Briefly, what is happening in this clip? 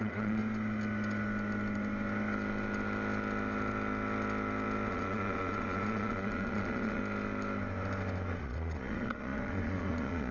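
Vintage heavyweight production racing motorcycle's engine at racing speed, heard from on board.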